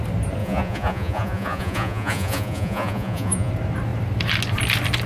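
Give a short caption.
Pit bull puppy and dogs playing rough.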